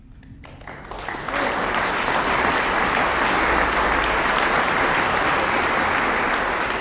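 Audience applauding. The clapping starts about half a second in, swells over the next second and then holds steady.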